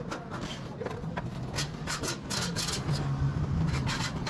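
White roof tiles scraped and knocked against each other and the wooden battens as they are slid and pulled into line, in a quick series of rasping strokes that thickens about two seconds in.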